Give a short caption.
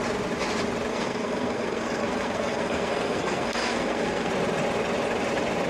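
Steady running sound of a Jōban Line E531 series electric train travelling at speed, mixed with road traffic.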